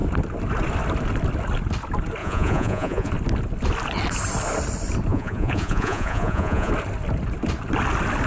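Wind buffeting the microphone over choppy sea around a small outrigger fishing boat: a steady low rumbling noise with light knocks. A short high hiss comes about four seconds in.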